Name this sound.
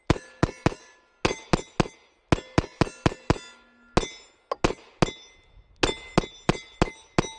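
pistol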